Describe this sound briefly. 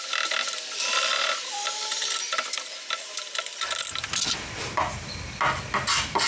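A hand-held steel scraper scraping the wooden veneer top of a chest of drawers in short, repeated strokes. They start light and sparse.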